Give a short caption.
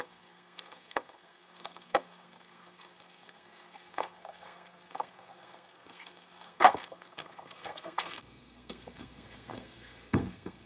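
Handling noises of PVC fittings and brass ball valves being fitted together: scattered clicks, taps and knocks of plastic and metal parts.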